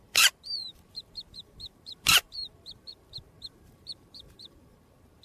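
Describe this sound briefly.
Chicks peeping.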